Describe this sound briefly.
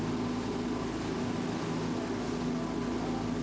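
Passenger boat's engine running steadily with a constant low drone, over the rushing wash of its churning wake.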